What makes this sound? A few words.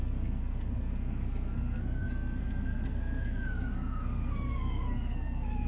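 siren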